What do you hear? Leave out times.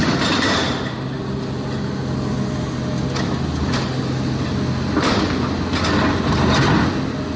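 SANY SY225 crawler excavator's diesel engine running steadily under hydraulic load as it digs and swings a bucket of broken quarry rock, with rocks knocking and scraping against the bucket and dropping into the steel bed of a dump truck.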